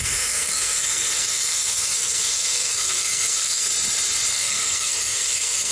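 Steady hiss of steam escaping from the overheated straight-six engine's cooling system of a 1952 Dodge Meadowbrook, the sign of the engine boiling over.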